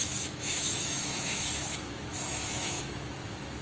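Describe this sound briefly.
Aerosol carburettor and throttle-body cleaner sprayed in about five short hissing bursts onto a small metal part being cleaned.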